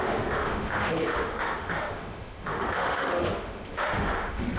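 Table tennis ball clicking as it bounces, a series of short, sharp ticks a few tenths of a second apart.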